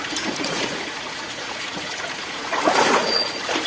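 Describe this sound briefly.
Shallow creek water trickling and sloshing as people wade through it and move a plastic container and hand net in the water.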